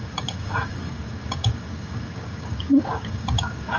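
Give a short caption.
Computer mouse clicking: about four separate clicks spread out, each a quick double tick of press and release.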